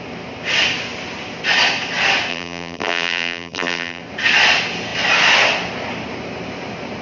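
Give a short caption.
A shovel scraping into a pile of broken floor tile and mortar rubble and tipping it into a woven sack.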